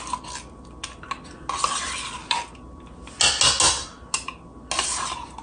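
A spoon scraping thick tomato paste out of a small can and into a pot, in short scraping strokes, with three or four sharp knocks a little past the middle as the utensil is tapped against the can or the rim.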